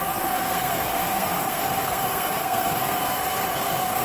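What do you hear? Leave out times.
Heidelberg GTO 52 two-colour offset printing press running: a steady mechanical whir with a constant whine over it.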